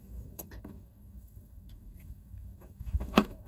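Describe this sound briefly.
Steel brake caliper piston rewind tool and its adaptor plates clinking and clicking as they are handled and fitted together.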